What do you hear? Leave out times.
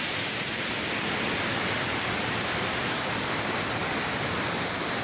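Water of Chulia Falls on the Chambal River cascading down through narrow rock channels.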